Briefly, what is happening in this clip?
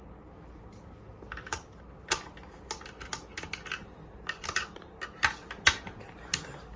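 Irregular small clicks and taps of a screwdriver working screws out of a small air compressor's plastic housing, and of the plastic parts being handled.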